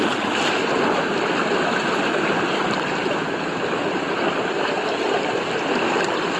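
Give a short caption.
Rushing, splashing water of a wild-water river slide's rapids, heard from a waterproof-housed action camera at the water surface.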